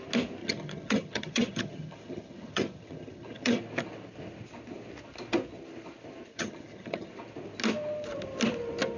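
RCA 813K radio's electric push-button tuning being worked: a series of sharp mechanical clicks, about ten, spaced unevenly. A faint whistle from the set slides down in pitch about seven and a half seconds in.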